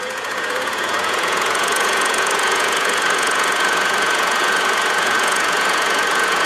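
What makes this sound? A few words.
machine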